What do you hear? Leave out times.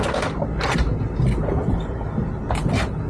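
Irregular knocks and clatters of fishing gear being handled on a boat while the lines are brought in, over a low steady hum.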